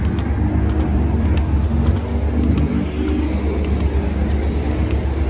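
City road traffic: car engines running and moving at an intersection, over a steady low rumble.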